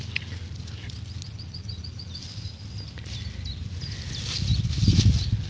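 Grass and weeds rustling as a hand pushes them aside close to the microphone, with scattered small crackles and a loud swell of rustling and handling noise near the end. A high, rapid series of short chirps sounds in the background early on.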